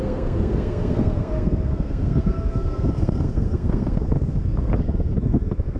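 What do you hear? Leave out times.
Wind noise on the microphone of a moving BMW C-Evolution electric scooter.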